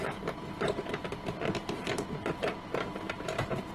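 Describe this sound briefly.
Hard plastic model-kit parts clicking and tapping against a plastic base as they are handled and test-fitted.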